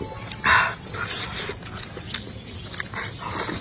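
Close-up eating sounds: chewing, with short clicks of chopsticks on the dishes, and one short, loud noisy burst about three-quarters of a second in.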